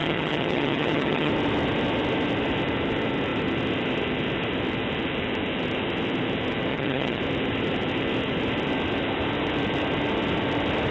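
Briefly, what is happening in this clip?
Motor and propeller of a scratch-built Depron foam RC plane, heard through its onboard camera's microphone in flight: a loud steady drone with a whine over rushing air.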